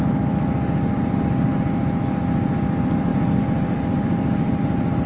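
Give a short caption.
Diesel multiple unit, a Class 158, running steadily along the line. Its engine drones under the wheel noise with faint clicks now and then.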